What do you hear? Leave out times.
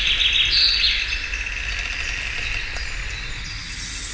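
Wild birds singing and chirping outdoors.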